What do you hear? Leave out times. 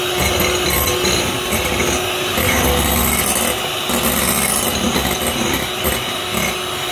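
Electric hand mixer running at a steady speed, its twin beaters whirring as they whip a white mixture in a glass bowl into a thick foam.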